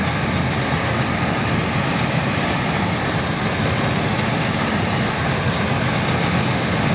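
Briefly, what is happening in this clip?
Self-propelled combine harvester running.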